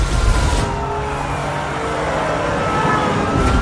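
Police car sirens wailing, several tones sliding up and down at once, over a loud rushing noise that drops away about a second in.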